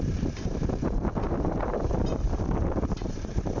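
Steady street noise of passing traffic, with wind buffeting the microphone.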